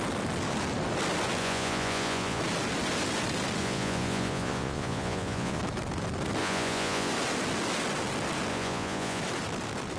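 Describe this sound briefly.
Jump plane's engine and a loud, steady rush of wind at the open door.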